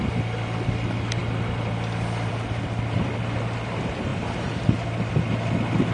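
Sailing yacht motoring at sea: a steady low drone from its auxiliary engine, with water rushing along the hull and wind buffeting the microphone in irregular low thumps.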